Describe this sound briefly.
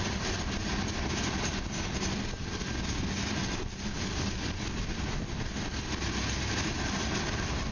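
Tank cars of a freight oil train rolling past: a steady rumble of steel wheels on the rails.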